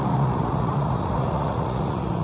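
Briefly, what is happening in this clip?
Road traffic going by on a city street.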